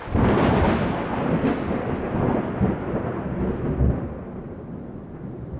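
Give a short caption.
Thunder: a faint rumble begins.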